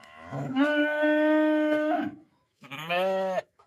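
Cows mooing: one long call held at a steady pitch for nearly two seconds, then, after an abrupt cut, a shorter, lower moo whose pitch bends.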